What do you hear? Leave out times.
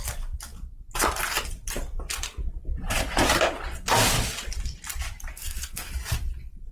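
Trading card pack wrappers being torn open and crinkled by hand: a run of short tearing and rustling sounds.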